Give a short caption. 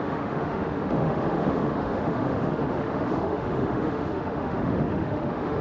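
Wind buffeting the microphone and the Himiway Cobra e-bike's fat 4.8-inch tyres rolling over a gravel road while riding, a steady loud noise with no break.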